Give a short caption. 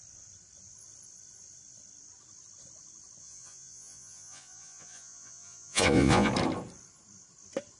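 Machete chopping at the base of a bamboo culm.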